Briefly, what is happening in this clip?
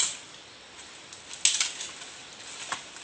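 Rustling leaves and brush with scattered knocks and scrapes as a long wooden pole is carried through undergrowth and laid across rocks.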